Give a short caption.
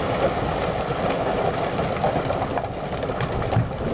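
Rock pouring out of a giant mining dump truck's raised bed and sliding down a spoil pile in a steady rumble.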